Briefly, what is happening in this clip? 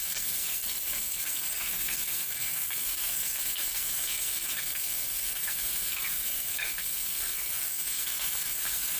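Onion pieces sizzling in hot oil in a steel wok, added to ginger already frying, with a steady hiss. A metal spatula stirs them, making scattered clicks and scrapes against the wok.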